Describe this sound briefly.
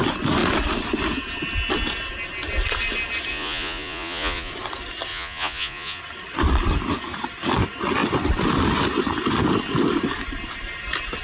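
Freshly cut bamboo shoots being handled and bundled: irregular knocks and rustles of stalks against each other and crackling of dry leaves underfoot.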